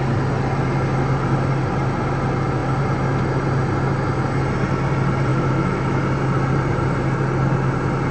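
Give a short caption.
Cockpit noise of a Piper Meridian in flight: the PT6A turboprop engine and propeller giving a steady low drone over the rush of airflow.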